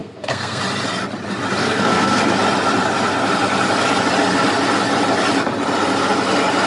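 Two sharp knocks near the start, then an electric shaved-ice machine starting and running steadily as its blade shaves a block of ice into the bowl below. The running gets louder about one and a half seconds in and then holds even.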